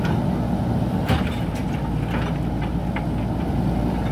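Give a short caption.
JCB 3DX backhoe loader's diesel engine running steadily as the backhoe bucket digs into brick rubble, with scattered knocks and clatters of broken bricks.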